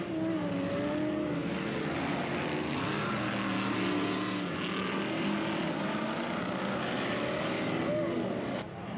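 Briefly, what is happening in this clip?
Engines of Ultra4 4400-class off-road race cars running on a dirt course, their pitch rising and falling again and again as they accelerate and back off, with voices in the background.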